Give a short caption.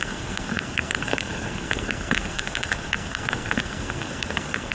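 Rain pattering.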